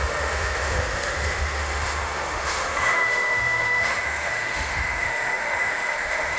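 Steady whine of a radio-controlled hydraulic excavator's pump and motor, a thin high tone over a busy mechanical hum, with a low rumble that eases about halfway and a few faint clicks.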